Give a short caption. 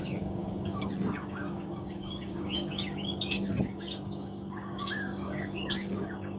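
Flowerpecker (cabe-cabean) calling.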